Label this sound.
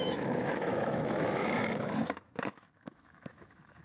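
skateboard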